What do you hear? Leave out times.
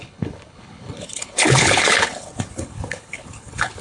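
Handling noises of a handline being worked by hand on a small wooden outrigger boat: scattered rustles, clicks and light knocks.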